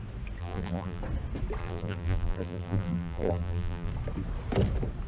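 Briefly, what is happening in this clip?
Wind rumbling on the microphone on an open boat deck.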